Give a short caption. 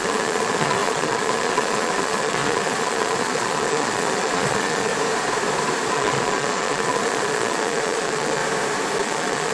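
Metal lathe running steadily with an even mechanical hum and whine.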